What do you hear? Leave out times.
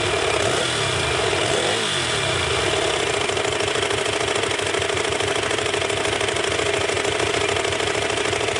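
Ducati 1198 superbike's 1198 cc L-twin engine idling steadily.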